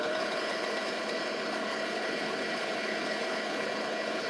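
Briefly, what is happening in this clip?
Small battery-powered motor of a toy Miele cylinder vacuum cleaner running with a steady whine.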